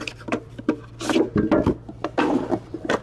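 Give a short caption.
Trading-card packaging handled by hand: a string of sharp clicks, taps and knocks as a cardboard card box is worked open.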